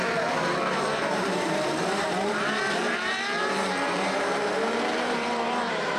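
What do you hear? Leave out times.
A pack of motorcycle-engined kart cross buggies racing on a dirt track, several engines revving up and down at once and overlapping.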